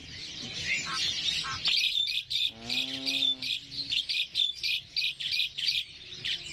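Caged songbirds chirping and twittering rapidly and without a break, with a brief drawn-out call about two and a half seconds in.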